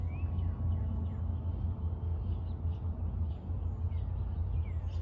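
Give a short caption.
A bird chirping over and over in short arched notes, over a steady low rumble.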